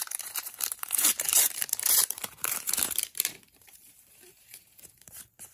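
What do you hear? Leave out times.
Foil wrapper of a Magic.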